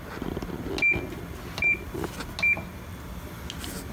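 Three short, high beeps about a second apart from the control panel of a Healthy Chef combination steam-convection microwave oven as its buttons are pressed to set the bake.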